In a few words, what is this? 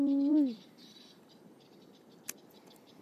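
hoot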